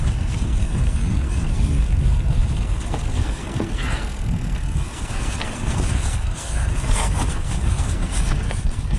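Mountain bike riding fast down a dirt forest trail: a steady rumble of the tyres rolling over the ground and of wind on the microphone, with scattered rattles and knocks from the bike over bumps.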